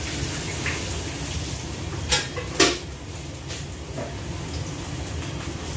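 Kitchenware being handled at a counter: two sharp clatters about half a second apart near the middle, with a few lighter knocks, over a steady low hum.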